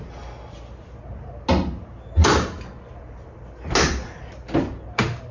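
A series of five sharp knocks and clunks of hard parts being handled, the loudest two about two and a half and four seconds in.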